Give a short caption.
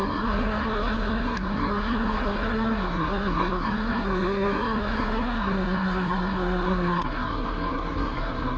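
Dwarf car's motorcycle-derived engine heard from inside the cockpit on hot laps around a dirt oval: it pulls steadily, dips and comes back several times as the driver lifts for the corners.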